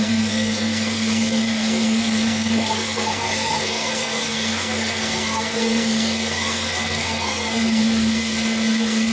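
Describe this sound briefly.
Water running steadily from a tap into a sink.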